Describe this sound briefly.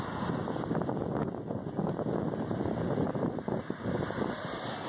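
Wind rushing and crackling on the microphone while moving, over the noise of traffic on the road alongside.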